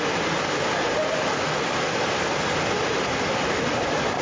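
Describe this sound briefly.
Waterfalls pouring into rocky pools, a steady even rush of falling water.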